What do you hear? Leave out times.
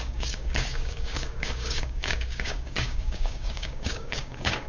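A deck of tarot cards being shuffled by hand.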